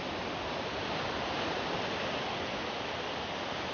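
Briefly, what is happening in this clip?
Sea surf breaking and washing up on a sandy beach: a steady rush of waves.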